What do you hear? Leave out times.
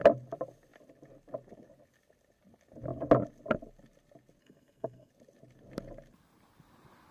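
Underwater handling noise picked up through the camera housing: a rough rumble full of clicks and rattles as a spearfisher works the speargun along the rocks.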